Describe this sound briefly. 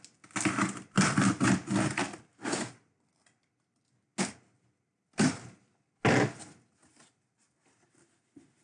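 A corrugated cardboard shipping case being opened by hand and the jersey boxes inside pulled out and stacked: an irregular run of cardboard scrapes, rustles and thuds with short silent gaps between.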